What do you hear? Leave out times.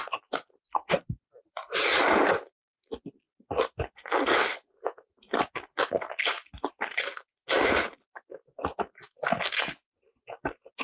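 Close-miked mukbang eating sounds: steady chewing and crunching of spicy kimchi, with many short wet clicks and a few longer slurps of black bean noodles.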